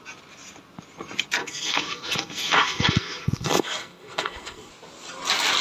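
Irregular rustling and crinkling of paper and plastic packaging being handled, with a few soft knocks near the middle.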